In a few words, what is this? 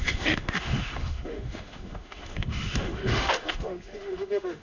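camera handling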